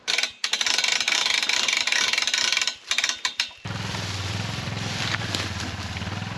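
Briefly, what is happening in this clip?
An ATV (quad) engine running steadily while it drags logs on a small log-hauler trailer through the bush, heard in several cuts. At times a loud rushing noise without the engine hum takes over.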